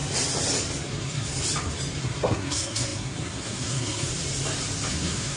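Steady low hum of a restaurant kitchen's extraction ventilation and equipment, with a few light clinks of plates and utensils a little before the middle.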